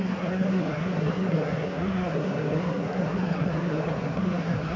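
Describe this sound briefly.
Steady noise of the gas burner heating the pukis mould.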